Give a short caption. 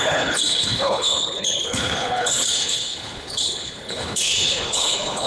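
Basketball game in a gym: a basketball bouncing on the hardwood court, with players and spectators calling out throughout.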